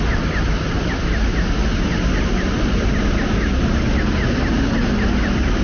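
Steady city traffic rumble with a rapid, even series of short falling chirps, about four a second, that stop about halfway through: the audible signal of a pedestrian crossing. An engine hum from passing traffic rises a little in the second half.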